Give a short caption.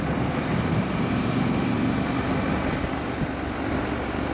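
Motorcycle engine running under way, its pitch rising and falling several times with the throttle, over a steady rush of wind on the microphone.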